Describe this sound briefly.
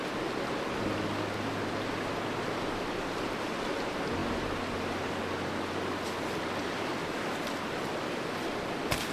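Rushing river water, a steady loud hiss of flowing whitewater.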